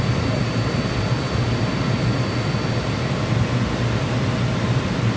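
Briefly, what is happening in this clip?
Steady roar of a running Liebert DS computer-room air conditioner, its blower fan at full speed, with a low hum under the rushing air.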